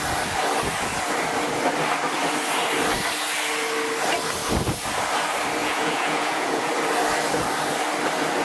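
Pressure-washer wand spraying a high-pressure jet of water onto a truck's metal flatbed deck: a steady hiss of spray, with a faint steady hum underneath.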